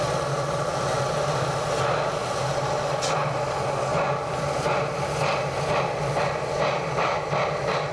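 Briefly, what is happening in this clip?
Saxon class I K No. 54 narrow-gauge steam locomotive standing with a steady hiss of steam.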